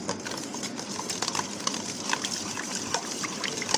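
Metal spoon beating egg into milk in a steel bowl: many quick, irregular clicks of the spoon against the bowl over a light sloshing of liquid.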